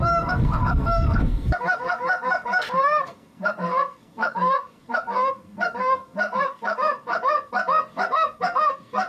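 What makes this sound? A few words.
goose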